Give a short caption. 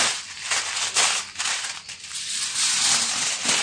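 Aluminium foil crinkling and rustling as it is folded and crimped over a whole fish by hand.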